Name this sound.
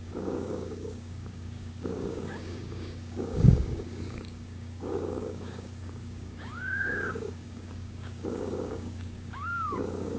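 cat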